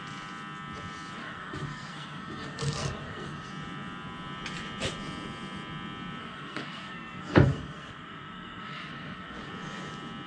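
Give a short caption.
A steady electric motor whine, made of several high tones, with a handful of short knocks and clunks.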